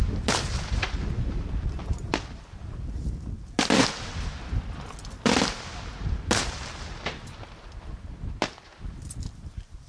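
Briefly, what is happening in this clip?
Daytime fireworks.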